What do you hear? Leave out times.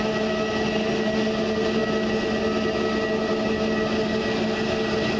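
Airbus A320neo's CFM LEAP-1A turbofans running at idle thrust: a steady whine of several pitched tones over an even rushing hiss as the airliner taxis slowly.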